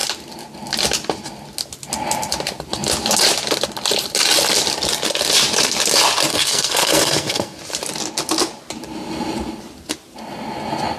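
Plastic wrapper of a Panini Court Kings trading card pack being torn open and crinkled by hand, a dense irregular crackle that dies down to fainter rustling over the last few seconds.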